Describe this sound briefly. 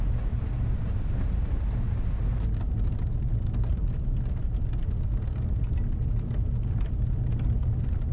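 Heavy rain on a moving car.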